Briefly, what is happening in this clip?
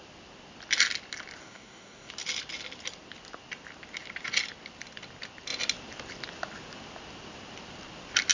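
Ragdoll cat eating dry kibble, crunching the pieces in irregular bursts with short gaps of softer chewing between.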